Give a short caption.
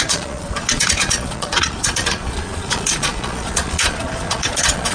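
Ratcheting wrench clicking in short irregular runs as a rear brake caliper bolt is tightened, with metal clinks of the wrench on the bolt.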